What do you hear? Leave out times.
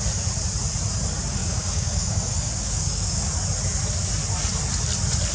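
Outdoor background noise: a steady high-pitched hiss over a low rumble.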